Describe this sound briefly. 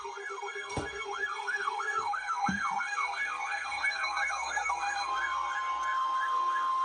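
Weather alert radios sounding their alarms together for a severe thunderstorm warning.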